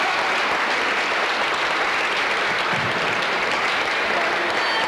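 Crowd applauding, a dense steady clapping that swells up at the start and holds without a break.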